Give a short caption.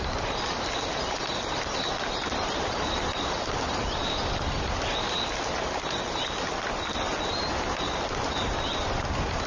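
Steady rain pattering on tent canvas, with a short high chirping call repeating all through and a few sharp ticks, like drips, scattered across it.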